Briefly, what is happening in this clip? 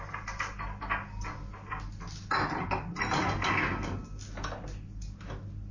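Dishes and cutlery being handled and put away.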